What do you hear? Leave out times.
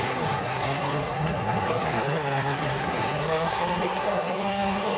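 Demolition derby cars' engines running hard at high revs as they spin their wheels on the dirt.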